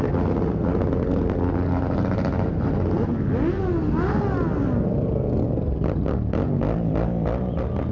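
Several motorcycle engines revving and pulling away together, the rider's own Yamaha MT-07 parallel twin among them, pitch rising and falling as the throttle is worked. A run of short sharp crackles about five and a half seconds in.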